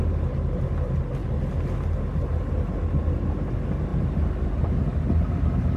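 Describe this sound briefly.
Suzuki Grand Vitara SUV engine idling quietly.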